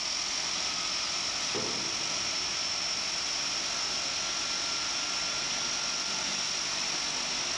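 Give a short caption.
DHC-6 Twin Otter's Pratt & Whitney Canada PT6A turboprop engine running during start-up: a steady high whine over loud rushing noise.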